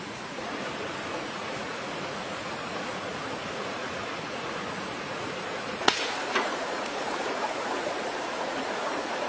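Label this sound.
stream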